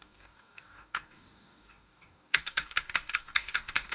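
Keys of an Amiga keyboard being pressed. There is a single click about a second in, then rapid, repeated clicking from just past halfway, as Ctrl and other keys are hit over and over. The keys only register some of the time, which the owner puts down to dirty key plungers rather than a broken membrane.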